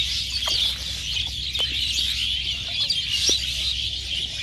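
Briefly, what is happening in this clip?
A dense chorus of many small birds chirping continuously, with a few sudden water splashes as a mesh ring-net trap is handled in shallow floodwater.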